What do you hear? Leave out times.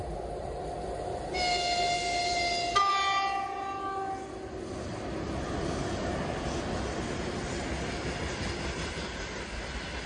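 3ES4K 'Donchak' electric freight locomotives passing with their trains, wagon wheels rolling and clattering over the rails.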